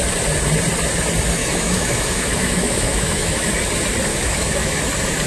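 Flowing water rushing steadily, with a thin high hiss over it.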